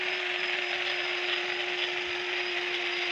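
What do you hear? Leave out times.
Electric workshop machine running steadily on metal.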